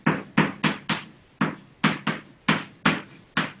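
Chalk writing on a blackboard: about a dozen short, sharp taps, irregularly spaced, as the symbols of an equation are chalked up stroke by stroke.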